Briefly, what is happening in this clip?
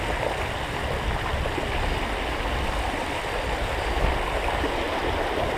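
Steady splashing and swishing of shallow floodwater being churned as it is moved through, with occasional low rumbles.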